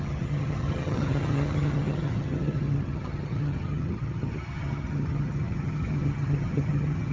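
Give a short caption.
ATV engine running, its pitch shifting up and down with the throttle.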